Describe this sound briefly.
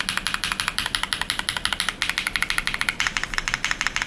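Fast typing on a Jelly Epoch SE mechanical keyboard with lubed Raed 1.5 switches, a polycarbonate plate and GMK keycaps.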